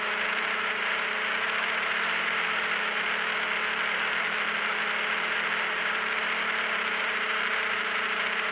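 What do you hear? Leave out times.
A drone's electric motors and propellers running steadily in flight, heard from the onboard camera as a loud whirring hum over a hiss.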